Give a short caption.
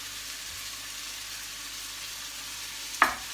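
Diced sweet potato and onion sizzling in hot oil in a non-stick frying pan.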